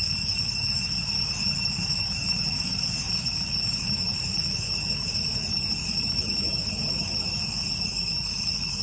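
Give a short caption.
Steady insect chorus of unbroken high-pitched tones at several pitches at once, over a low continuous rumble.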